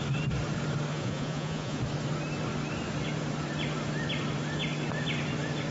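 Birds chirping faintly over quiet outdoor ambience, with a run of repeated short rising chirps in the second half. A soft low thump comes under half a second in, and a single sharp click comes about four and a half seconds in, from a putter striking a golf ball.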